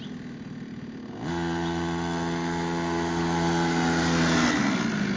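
Small engine of a cheap Chinese children's quad bike, its exhaust fitted with an added second silencer, revving up about one and a half seconds in and holding a steady high pitch. The revs drop away near the end.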